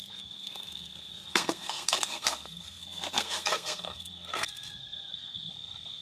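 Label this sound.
insect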